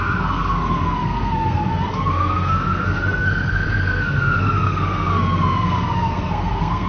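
Emergency vehicle siren in a slow wail, its pitch falling and rising in long swells about every four to five seconds, over the steady rumble of a moving vehicle's engine and tyres heard from inside the cab.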